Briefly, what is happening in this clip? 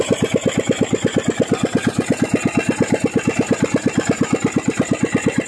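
Small longtail (ketinting) boat engine running steadily with the boat underway, a fast, even firing beat.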